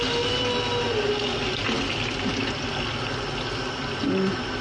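Bulgur pilaf in tomato paste and hot water simmering in a pan on a gas stove: a steady bubbling hiss, with a wooden spoon stirring through it at first.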